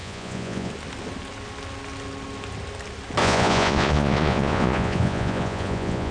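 Steady rain, then a sudden loud thunderclap about three and a half seconds in that rumbles on and fades over the next two seconds.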